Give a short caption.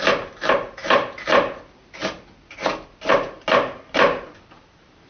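Large chef's knife chopping red bell pepper on a plastic cutting board.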